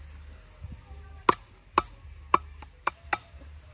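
A blade chopping: a run of about six sharp, hard chops, starting about one and a half seconds in and coming roughly two a second.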